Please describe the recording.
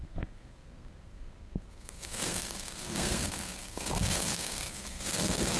Sound effects > Other
recorded on a Zoom H2n